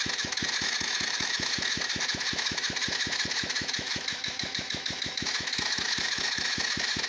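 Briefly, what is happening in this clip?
Electric starter cranking a 50cc quad engine that does not catch.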